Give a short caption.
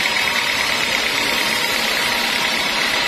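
Sawmill machinery running steadily, a constant motor drone with no change in speed.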